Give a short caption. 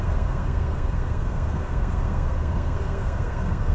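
Semi truck's diesel engine and road noise heard from inside the cab while cruising on the highway: a steady low drone that does not change.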